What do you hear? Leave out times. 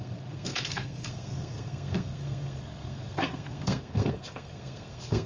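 Screwdriver work on the steel casing of a tabletop steam autoclave as its cover is opened up: irregular sharp metallic clicks and knocks, over a steady low hum.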